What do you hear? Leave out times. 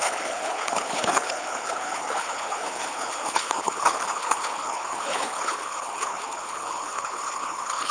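Creek water rushing steadily over boulders.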